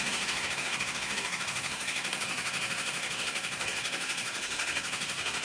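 Hydraulic bend-test press running its pump motor with a steady, rapid pulsing of about a dozen beats a second over a low hum, as it pushes the die down to bend a welded steel test coupon.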